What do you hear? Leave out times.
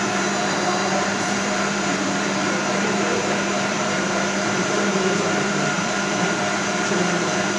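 A machine running steadily: an even hum with several constant tones over a whoosh of air noise.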